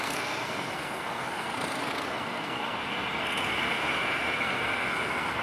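Boeing 737-800's CFM56-7B turbofans at taxi power: a steady jet rush with a high whine, a little louder about three and a half seconds in as the aircraft turns and its engines come round to face the listener.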